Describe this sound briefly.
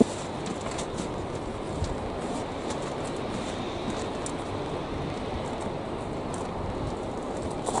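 Loose potting compost rustling and crumbling as gloved hands sift through it in a metal wheelbarrow.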